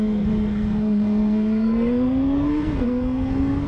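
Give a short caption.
Sport motorcycle engine heard from on the bike.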